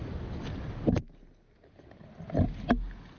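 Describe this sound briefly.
Single-engine bush plane flying in low and landing on a gravel river bar.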